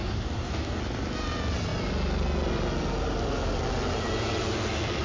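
HAL Dhruv helicopter flying close overhead: loud, steady noise from its four-blade main rotor, with a thin whine from its twin turboshaft engines above it.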